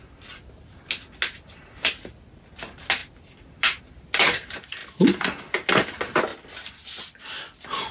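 Stiff paper note card crinkling and rustling in short, scattered crackles as it is unfolded and handled, busiest around the middle.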